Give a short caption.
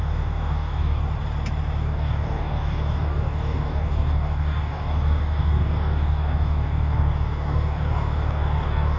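DAF XF105's Paccar MX 460 hp diesel engine idling steadily, heard from inside the cab.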